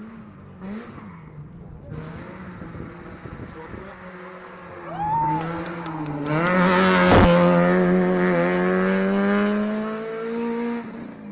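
Citroen Saxo rally car's engine coming through a hairpin, with a short rise in revs as it takes the bend. It is loudest as it passes close by about six and a half seconds in, then pulls away under hard acceleration, the pitch climbing slowly as the sound fades.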